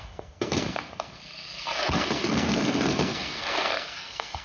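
Aerial fireworks shells bursting: several sharp bangs in the first second or so, then a dense spell of rapid crackling about two seconds in, with scattered pops near the end.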